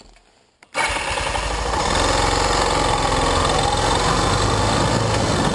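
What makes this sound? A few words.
motorcycle engine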